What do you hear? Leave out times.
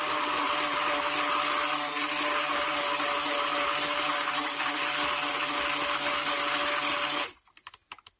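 Handheld stick blender motor running steadily, mixing colorant into soap batter.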